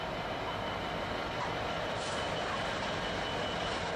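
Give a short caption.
A train approaching along the line, its rumble growing steadily louder.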